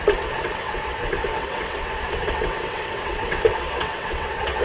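KitchenAid stand mixer running steadily on low speed, its beater turning thick, still-crumbly royal icing in a stainless steel bowl, with a steady hum and a few faint ticks.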